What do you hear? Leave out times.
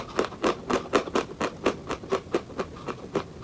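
Close-up chewing of a mouthful of Oktavia chalk.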